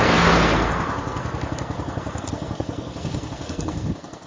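Vintage Austin Seven car driving past close by, its small four-cylinder engine running at a steady pace. Loudest about half a second in as it passes, then fading away over the next few seconds.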